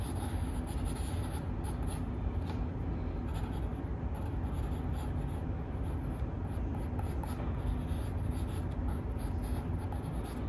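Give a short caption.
Drawing strokes scratching across sketchbook paper, in short runs with brief pauses, over a steady low hum.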